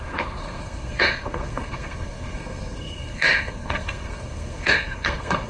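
Wire cutters snipping through thin thermostat wires: several sharp snips at uneven intervals, the loudest about three and a half seconds in.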